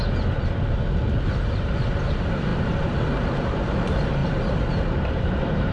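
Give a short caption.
Wind buffeting the microphone and tyre noise from a road bicycle riding on asphalt: a steady low rush.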